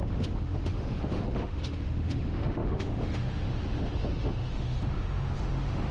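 A fishing boat's engine running steadily while trolling, with strong wind buffeting the microphone. Scattered sharp ticks and knocks come through on top.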